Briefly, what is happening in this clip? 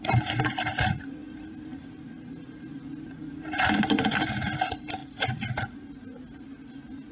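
Blue tit inside a wooden nest box scratching and rustling in its moss-and-hair nest while it works the nest cup, heard as several bursts of scratchy clicks and crackles over a low steady hum.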